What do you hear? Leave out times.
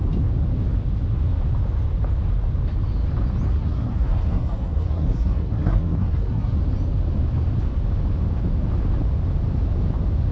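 Car driving, heard through a dashcam microphone: steady low road and engine noise, with scattered brief clicks and knocks.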